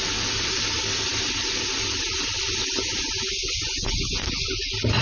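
Shredded carrot and pepper frying in oil in a frying pan, a steady sizzling hiss. A short thump comes near the end.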